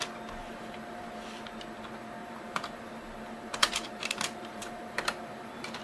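Scattered sharp plastic clicks and taps of fingers handling the open underside of a Gateway NV55C laptop at its memory slots, with a cluster of quick clicks a little after the middle, over a faint steady hum.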